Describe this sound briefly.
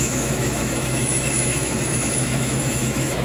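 Rice combine harvester running steadily as it cuts and threshes rice, its engine and threshing gear giving a continuous low drone. A thin, high, steady whine runs over it throughout.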